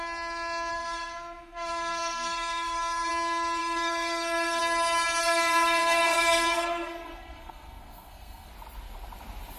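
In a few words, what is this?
train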